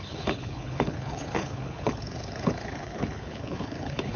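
Plastic paddle churning crushed-ice mango milkshake in a large steel pot, knocking about twice a second, over a steady rumble of street traffic.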